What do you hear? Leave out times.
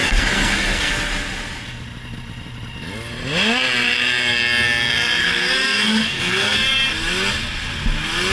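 Polaris snowmobile engine running under throttle, its pitch rising and falling with each change of throttle.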